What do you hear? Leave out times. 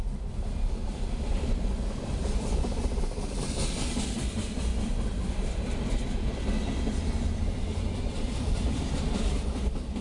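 CSX Tropicana freight train of refrigerated boxcars rolling past at close range, a steady loud rumble of steel wheels on the rails, heard from a car pacing alongside it.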